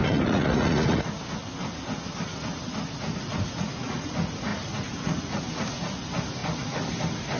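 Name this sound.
steam locomotive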